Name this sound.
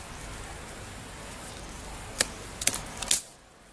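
axe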